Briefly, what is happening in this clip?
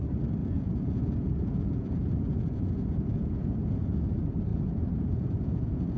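Inside an airliner's cabin while it taxis: a steady low rumble of the jet engines and airframe.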